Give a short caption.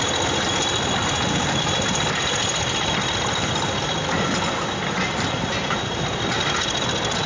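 Train of carriages hauled by a Class 20 diesel locomotive rolling past, its English Electric eight-cylinder engine working under power. The coaches' wheels rumble and clatter steadily, and a high whistle climbs slowly in pitch as the train gathers speed.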